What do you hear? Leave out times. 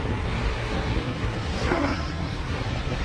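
Wind buffeting the microphone over the steady low hum of a moving vehicle.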